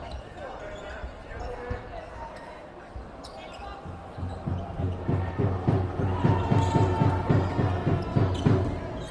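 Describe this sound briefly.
Cloth dodgeballs bouncing and striking the wooden floor of a large sports hall, with players' voices calling in the hall.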